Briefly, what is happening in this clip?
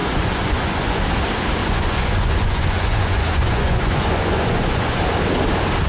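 Water rushing steadily over a dam spillway, a continuous loud roar of noise, with wind rumbling on the microphone.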